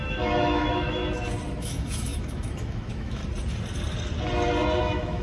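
Freight locomotive horn sounding two blasts about a second long, some four seconds apart, over a steady low rumble.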